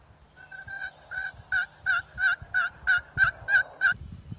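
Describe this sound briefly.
Wild turkey calling.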